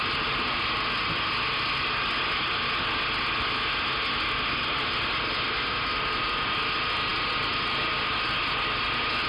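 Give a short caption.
A fishing boat's engine running steadily and loudly, with a steady hum and no change in speed. The hiss of the boat's water-spray jets is mixed in with it.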